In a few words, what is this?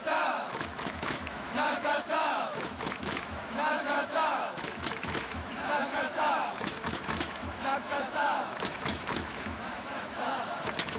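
crowd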